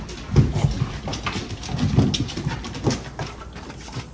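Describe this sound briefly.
Several pit bulls scrabbling and jostling, with their claws clicking and knocking on the floor and deck as they crowd out through a door.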